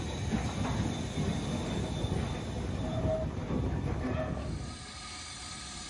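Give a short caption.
Steam locomotives at a station platform.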